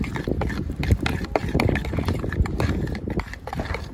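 Spoon stirring a thick marinade in a bowl: quick irregular clicks and scrapes against the bowl, over a low rumble.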